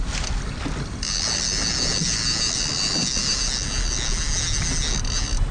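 Boat motor rumble and wind on the microphone, with a fishing reel's steady high whirr from about a second in until just before the end, while a heavy fish is hooked on the bent rod.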